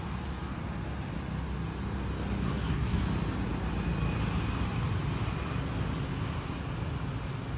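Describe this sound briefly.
Steady rumble of road traffic.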